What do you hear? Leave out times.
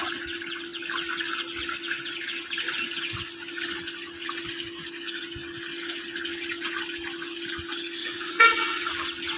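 Water gushing from a plastic pipe into a shallow concrete tank, a steady splashing rush.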